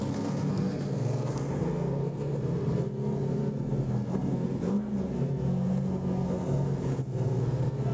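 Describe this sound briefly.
NASCAR stock car's V8 engine running at low speed with a lumpy idle.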